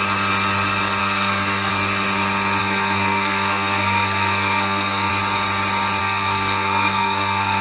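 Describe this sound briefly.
Schneeberger Centromat grinding machine running, a steady machine hum with several held tones and no change in pitch or level.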